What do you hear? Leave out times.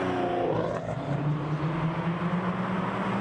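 Drift car's engine revved hard, its pitch climbing and falling again and again, over a steady noisy screech of tyres sliding.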